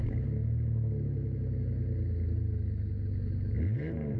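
A vehicle engine running loudly with a steady deep note, with one quick rev up and back down about four seconds in.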